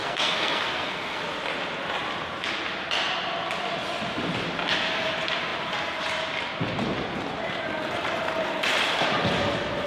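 Ice hockey play in a rink: a handful of sharp knocks of sticks, puck and boards over a steady hiss, the loudest knocks about half a second in and near the end.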